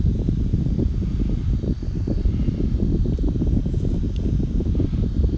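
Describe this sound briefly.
A steady, loud, low rumbling noise with no speech.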